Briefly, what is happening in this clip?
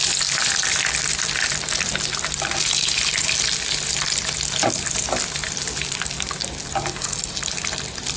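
Batter-coated shrimp deep-frying in hot oil in a pan.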